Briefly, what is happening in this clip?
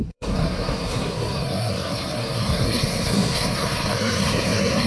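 Vehicle engine running with a steady low hum under heavy wind noise on the microphone.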